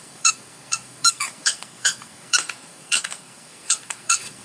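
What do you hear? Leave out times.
Squeaky toy squeaking over and over as a puppy bites down on it: short, high squeaks in quick clusters of several at a time, with brief pauses between the clusters.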